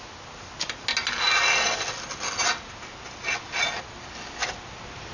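Small steel and alloy bike parts and an Allen key handled against each other: a run of sharp metallic clicks, a longer clinking scrape about one and a half seconds in, then a few single clinks.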